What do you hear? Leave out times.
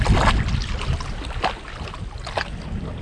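Wind buffeting the microphone over choppy lake water, with small waves lapping against the angler's craft and a few short slaps or knocks spread through.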